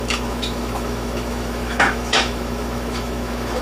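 A few faint, unevenly spaced clicks and taps of a kitchen knife against a plate and cutting board, with two sharper clicks about two seconds in, over a faint steady hum.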